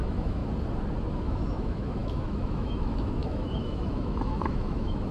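Steady low rumble of outdoor city ambience, with a few faint, brief higher sounds about halfway through.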